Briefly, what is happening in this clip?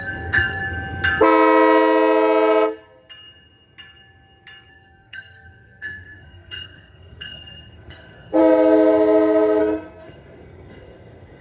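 Amtrak California passenger train moving through the station.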